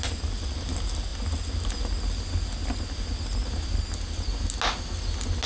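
Firewood burning in a Russian brick oven, crackling: sharp pops of the burning logs, two close together just after the start and two louder ones near the end, the loudest about four and a half seconds in, over a low steady rumble.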